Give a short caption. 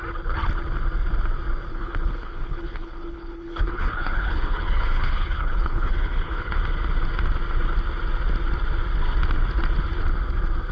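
Arrma Vorteks Boost RC car running, heard from its onboard camera: the electric motor's whine rises and falls in pitch with the throttle over a constant rumble of tyres and wind on the microphone.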